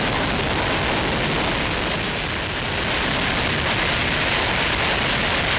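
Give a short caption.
RS-25 liquid-hydrogen/liquid-oxygen rocket engine firing on a test stand.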